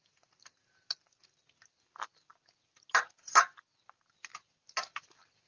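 Wet squelching and sloshing as a hand squeezes and mashes fibrous ripe palmyra palm fruit in water in a steel bowl, coming in irregular short bursts, the loudest a little past halfway.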